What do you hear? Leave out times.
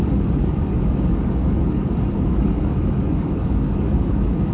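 Steady cabin noise of an Airbus A321 airliner in flight: an even, loud rush of airflow and engine sound with a constant low hum.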